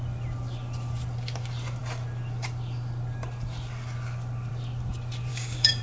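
Light clicking and tapping of hand tools, with two short ringing metallic clinks near the end, over a steady low hum.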